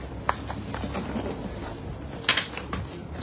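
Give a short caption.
Leather clutch being handled: its flap is opened, moved about and closed again, giving soft rustling with a few sharp taps and clicks. A low steady hum runs underneath.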